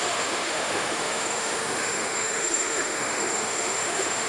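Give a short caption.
Gas-turbine jet engine of a homemade jet truck running steadily: a loud, even exhaust rush with a thin, steady high whine on top.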